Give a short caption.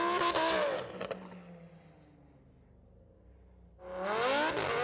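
Lamborghini Huracán V10 with long-tube equal-length headers revving hard and repeatedly rising and falling as the car drifts, with tyres squealing.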